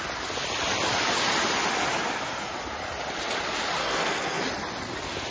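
Small waves breaking and washing up a sandy shoreline, a steady wash of surf that swells and eases, with wind on the microphone.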